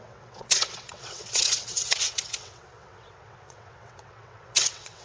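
Daisy Red Ryder lever-action BB gun fired twice, about four seconds apart, each shot a sharp pop. After the first shot there is a second or so of clicking and rasping as the cocking lever is worked.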